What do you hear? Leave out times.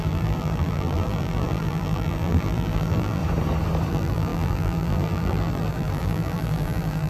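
Mondial Wing 50i's 50 cc fuel-injected scooter engine holding a steady drone at a cruise of about 50–55 km/h on the flat.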